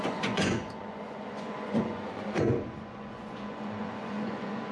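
Steel swing-out door bar on a roll cage being unlatched and swung open: two sharp metal clunks from its hinge and latch fitting, about half a second and two and a half seconds in, with a lighter knock between them.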